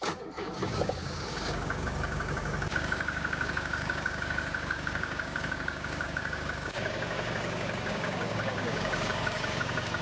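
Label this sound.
car engine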